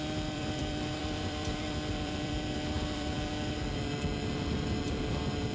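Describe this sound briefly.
Vintage McCulloch 100cc two-stroke kart engine running hard at high revs, heard from on board.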